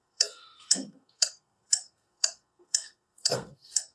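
Clock ticking steadily, about two sharp ringing ticks a second, with a softer rustle about a second in and a heavier thump about three and a half seconds in.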